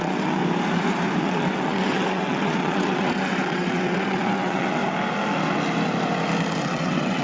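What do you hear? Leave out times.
A pack of V8 enduro stock cars racing around an oval track, many engines running together in a loud, steady din, their notes drifting up and down as cars pass.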